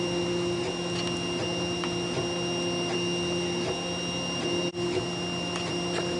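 Solidoodle 3 3D printer running as it lays down the first layer: its stepper motors whine steadily as the extruder moves, with faint scattered ticks. The sound drops out for an instant about four and a half seconds in.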